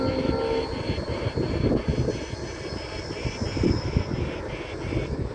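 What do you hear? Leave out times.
Long passenger train running past in the distance, a steady rumble.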